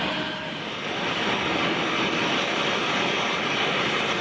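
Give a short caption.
Jet aircraft engines running loud.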